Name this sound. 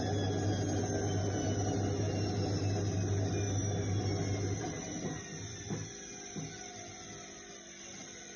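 washing machine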